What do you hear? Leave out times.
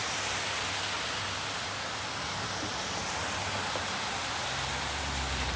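Steady rain on a city street with traffic.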